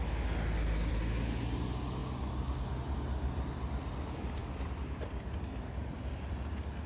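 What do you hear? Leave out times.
Road traffic on a wet bridge carriageway: cars going by one after another with tyre hiss on the wet asphalt, swelling and fading as each passes, over a steady low rumble.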